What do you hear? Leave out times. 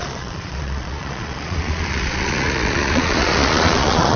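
Small surf washing onto the beach.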